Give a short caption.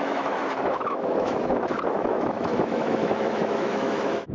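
Several sport-bike engines running and revving at speed, their pitch shifting up and down.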